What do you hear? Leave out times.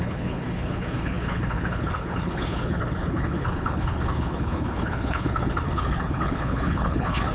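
A steady engine hum that grows slowly louder.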